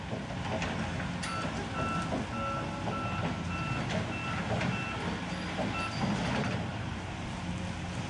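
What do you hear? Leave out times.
Volvo tracked excavator's diesel engine running steadily under load, with its travel alarm beeping evenly in two long runs as the machine moves. A few sharp cracks of wood splitting and limbs breaking as the bucket pushes into the trees.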